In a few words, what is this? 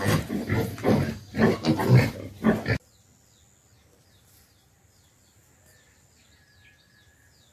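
pig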